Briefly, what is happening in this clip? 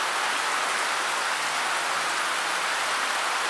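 Steady rain falling, an even hiss that keeps up without a break.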